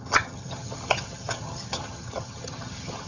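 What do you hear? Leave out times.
A person chewing food with the mouth closed: quiet, scattered wet clicks and smacks.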